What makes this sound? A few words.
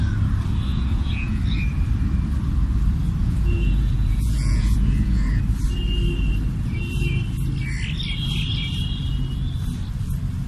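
bird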